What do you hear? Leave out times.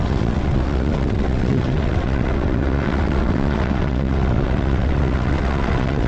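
Motorcycle being ridden at a steady speed: the engine runs evenly, with no change in revs, under a dense rush of wind and road noise.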